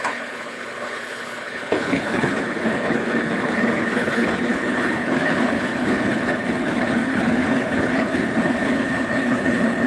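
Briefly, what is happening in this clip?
Propane-converted gas furnace answering a call for heat.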